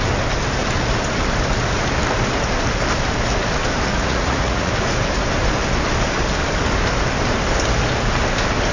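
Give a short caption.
Steady rain falling, an even hiss of many drops.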